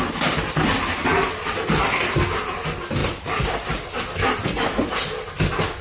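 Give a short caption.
Young German Shepherd dog panting quickly and unevenly, with the odd short whine, excited at the prospect of a walk.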